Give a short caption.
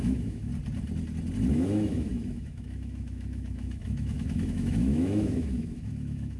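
Honda CB750 K0's air-cooled inline-four through a Delkevic stainless 4-into-1 megaphone exhaust. It is first blipped several times from idle.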